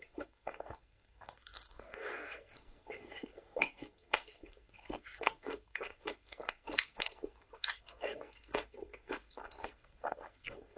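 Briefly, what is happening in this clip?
Close-miked eating of a soft flour-tortilla taco.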